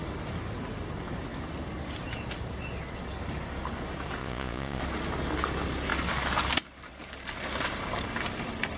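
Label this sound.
car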